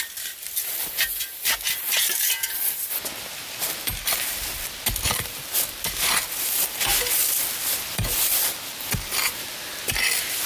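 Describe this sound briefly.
Shovel and mattock digging around a buried rock, scraping and chopping through soil and dry leaves. A busy, irregular run of crunches and scrapes with sharp clinks.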